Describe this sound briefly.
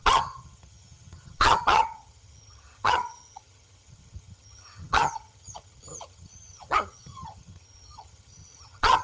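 Pekingese barking: about eleven sharp, loud barks at irregular intervals, some in quick pairs, set off by recorded animal whining played on a laptop. Faint high squeaks repeat between the barks.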